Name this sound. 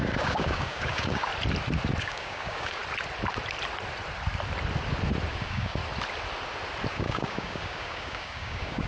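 wind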